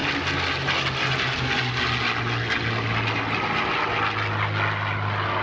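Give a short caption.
A pair of P-51D Mustangs flying overhead, their Packard Merlin V-12 piston engines and propellers running in a steady drone, with the pitch shifting gently as they pass.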